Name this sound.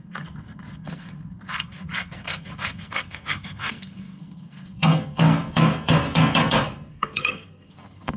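scissors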